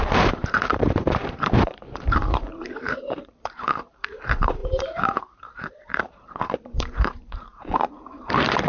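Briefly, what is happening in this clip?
Pieces of broken baked clay pot being bitten and chewed close to the microphone.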